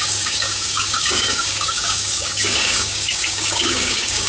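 Kitchen tap running into the sink as a cheese grater is rinsed under it, straight after grating, so the cheese does not dry in its holes.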